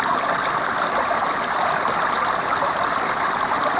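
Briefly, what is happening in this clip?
Small creek water spilling over a low rock ledge into a shallow pool: a steady, even splashing and trickling.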